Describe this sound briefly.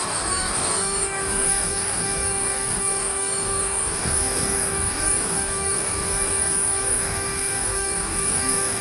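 Model airplane's motor and propeller running steadily in flight, heard from the plane's onboard camera over a rush of air noise.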